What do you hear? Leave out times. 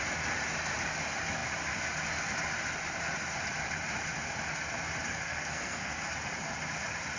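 Kubota DC-108X crawler combine harvester running steadily under load as it cuts and threshes dry corn stalks, with a diesel drone and the rushing of the threshing machinery.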